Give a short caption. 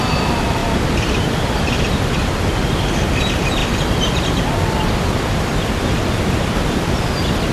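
Outdoor background at a pond bank: a steady hiss with faint, scattered bird chirps.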